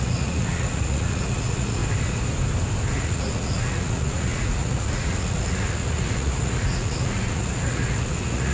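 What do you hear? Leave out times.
Evening outdoor ambience: night insects trilling steadily in several high pitches, with short chirps repeating over them, all over a steady low rumble.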